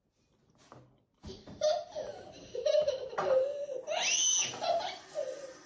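Loud laughter starting about a second in, rising to a high squeal near the middle and fading out before the end.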